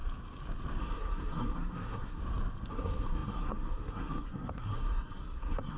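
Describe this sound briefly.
Canyon Strive mountain bike descending a dirt trail, heard from a chest-mounted camera: wind rushing over the microphone and tyre rumble.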